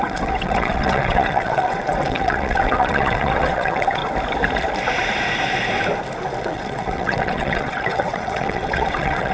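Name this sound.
scuba bubbles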